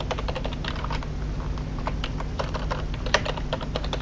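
Typing on a computer keyboard: irregular runs of quick key clicks as code is entered.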